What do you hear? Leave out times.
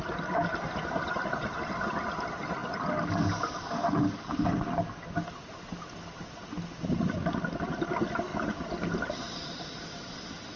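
A scuba diver breathing through a regulator underwater: two long bursts of exhaled bubbles gurgling and rushing.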